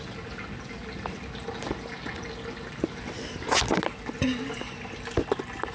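Heavy rain as a steady hiss, with scattered sharp drips and a burst of louder knocks about four seconds in.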